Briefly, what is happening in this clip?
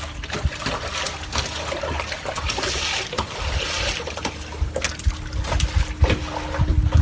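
Water trickling and splashing off a freshly hauled cast net, with scattered knocks and thumps of fish flopping on a small boat's deck.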